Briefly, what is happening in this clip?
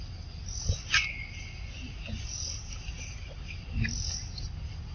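Scattered high-pitched animal calls and chirps, with a few sharp clicks.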